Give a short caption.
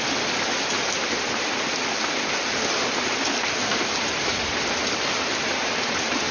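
Steady rain falling, an even hiss throughout.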